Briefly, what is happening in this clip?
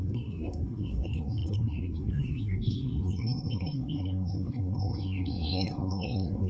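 Several small birds chirping and twittering in quick, overlapping calls, over a steady low hum.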